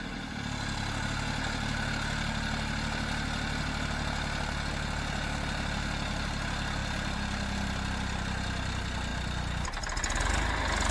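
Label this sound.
tractor engine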